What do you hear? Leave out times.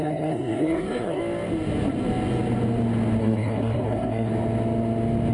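BMW E36 M3 race car's straight-six engine heard from inside the cockpit at full throttle.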